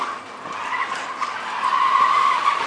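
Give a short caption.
Electric radio-controlled car's motor whining, its pitch rising and falling again and again as the car speeds up and slows down, over a steady hiss from the wet pavement.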